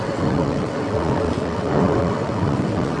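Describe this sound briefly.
The Kempton Great Engine, a giant triple-expansion steam pumping engine, running. It makes a steady mechanical noise from its moving rods and flywheel.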